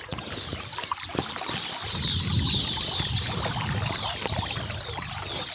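Stream water trickling and splashing, with scattered clicks and rustling of handling and a low rumble in the middle. Many short high chirps run over it.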